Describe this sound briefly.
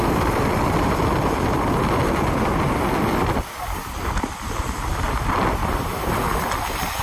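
Wind rushing over the microphone of a car travelling at motorway speed, mixed with road noise.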